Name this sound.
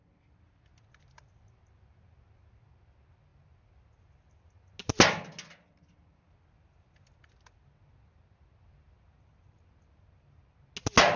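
air rifle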